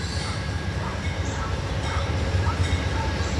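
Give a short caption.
Amtrak Northeast Regional passenger train rolling into the station: a heavy rumble with regular wheel clicks over the rails as the locomotive and cars pass.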